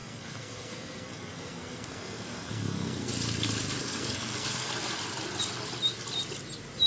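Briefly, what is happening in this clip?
Water being poured from a basin into a plastic bucket, splashing around a duckling.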